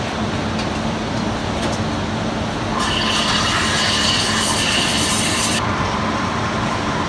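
Espresso machine steam wand hissing into a stainless steel milk pitcher for about three seconds, starting about three seconds in and cutting off sharply, over a steady low hum.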